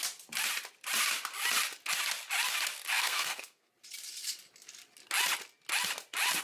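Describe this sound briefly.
Airsoft gun firing in rapid bursts, a dense rattle of shots.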